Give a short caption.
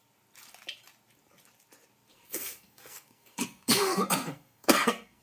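Close-up eating of a soft tortilla fajita.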